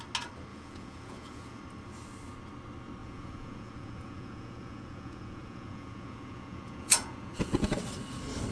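Gas furnace running on its start-up cycle, a steady low motor hum, waiting for the gas valve. Near the end the gas valve opens with a sharp click and the burners light off a hand-held lighter with a low whoosh, then keep burning, a louder rumble: a furnace lit by hand because its igniter is not working.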